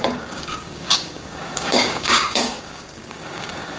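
Steel spoon scooping roasted sunflower seeds from a pan into a bowl: about five short scrapes and clinks of metal on the pan and bowl, three of them close together in the middle, with the seeds rattling as they drop.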